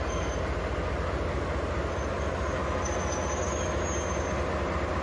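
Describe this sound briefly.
A locomotive running slowly toward and past the listener with a steady rumble of engine and rails.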